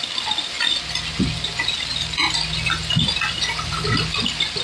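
Burgers frying in a skillet: faint, scattered ticks and pops of spitting fat over a faint low hum, with one sharper pop about halfway through.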